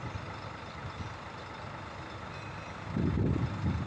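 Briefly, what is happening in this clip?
A heavy vehicle engine idling steadily.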